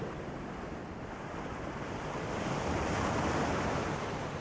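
Ocean waves washing onto a shore, one surge building to a peak about three seconds in and then easing off.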